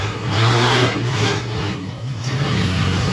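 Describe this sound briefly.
Monster truck engine revving hard again and again through a freestyle run, its pitch climbing and falling back in repeated surges.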